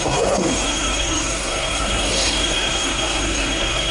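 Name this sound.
air pump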